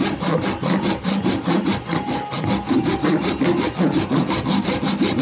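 A small hand saw cutting into a Titleist Pro V1 golf ball held in a clamp, rasping steadily back and forth in quick, repeated strokes.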